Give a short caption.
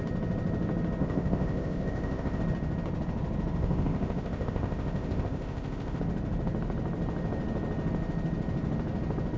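Tour helicopter in flight, heard from on board: a steady rapid chop of the rotor blades under a thin, steady high whine.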